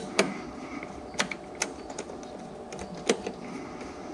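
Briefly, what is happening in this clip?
A screwdriver loosening a small screw on a throttle body and nudging the part it holds, heard as faint, irregular small metal clicks and ticks.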